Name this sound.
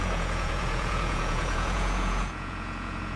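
tractor engine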